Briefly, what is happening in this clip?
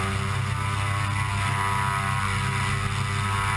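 Pilatus PC-6 Turbo Porter's turboprop engine and propeller running at high power on the takeoff roll: a loud, steady drone with a wavering whine over it, heard close to the propeller.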